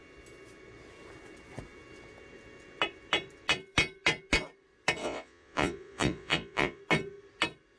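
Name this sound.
welding arc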